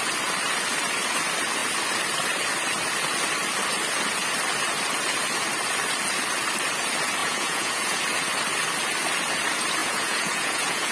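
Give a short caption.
Small waterfall spilling in several streams over a rocky ledge and splashing onto the rocks below.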